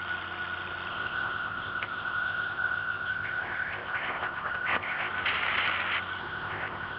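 Vintage Oliver tractor's engine running steadily as it tows a wagon along the road, with a steady high whine over it. A couple of brief bursts of noise come through about four and a half and five and a half seconds in.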